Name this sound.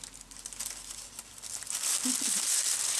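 tissue paper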